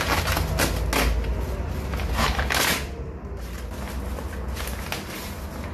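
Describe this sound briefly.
Kraft paper envelope being torn open and handled.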